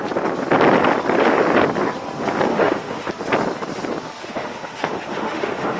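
Wind buffeting an outdoor microphone in uneven gusts, with faint indistinct voices in the background.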